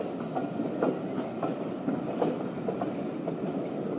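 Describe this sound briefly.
Steam-hauled passenger train passing at low speed.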